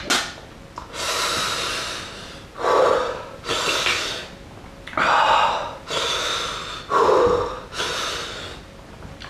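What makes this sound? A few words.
breathing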